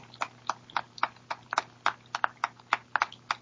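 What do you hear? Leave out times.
Footsteps on the stage.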